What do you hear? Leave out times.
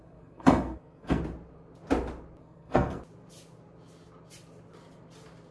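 Laundry being shaken out by hand.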